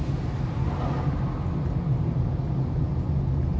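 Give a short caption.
Steady low hum of a car's engine and tyres heard from inside the moving car in city traffic, with a few brief swells from passing vehicles.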